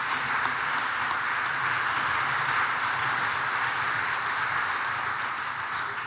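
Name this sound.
applause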